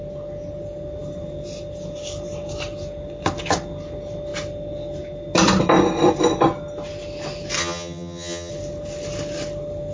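Two quick knocks about three and a half seconds in, then a short rattling clatter of hard objects with a ringing tone about halfway through, over a steady faint hum.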